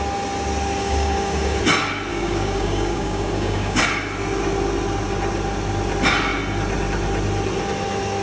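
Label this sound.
spice grinder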